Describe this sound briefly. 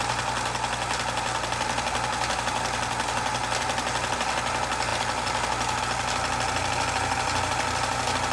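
Vintage Brother Pacesetter XL703 electric sewing machine running steadily while sewing a satin stitch: a motor whine over a rapid needle chatter.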